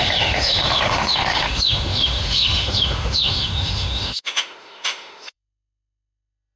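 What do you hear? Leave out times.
Birds chirping, with a few short repeated calls.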